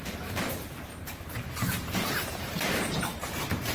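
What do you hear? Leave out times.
Boxing gloves thudding on gloves, arms and padded headgear during sparring, with three heavier hits standing out among lighter ones.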